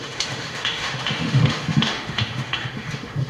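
Audience applauding, with single sharper claps standing out about two or three times a second over a steady patter, and crowd voices faintly beneath.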